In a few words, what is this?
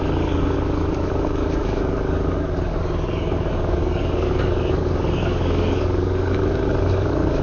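motorcycle engine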